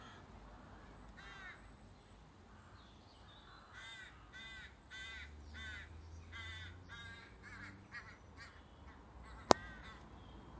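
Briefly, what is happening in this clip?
A large flock of common starlings calling overhead.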